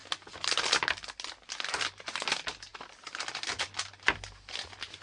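Crinkling and rustling of a Cadbury Dairy Milk chocolate bar's wrapper as it is peeled open by hand, in irregular bursts with a sharper crackle near the end.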